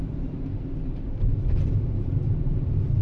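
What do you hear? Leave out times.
Road traffic heard from a vehicle moving along with it: a steady low rumble of engines and tyres.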